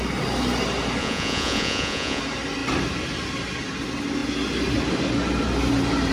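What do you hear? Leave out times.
Container freight train's wagons rolling past close by.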